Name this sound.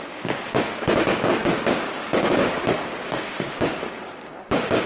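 fireworks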